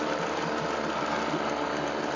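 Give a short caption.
Older Mercury 9.8 hp two-stroke outboard motor running steadily in a water test drum, its propeller churning the water, during a test run to check that the new water pump impeller is working.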